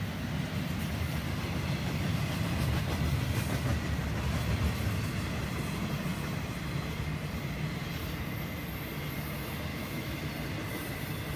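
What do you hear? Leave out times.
Freight train of double-stack intermodal well cars rolling steadily past, a constant low rumble with the wheels clattering on the rails. A faint steady high-pitched tone runs underneath.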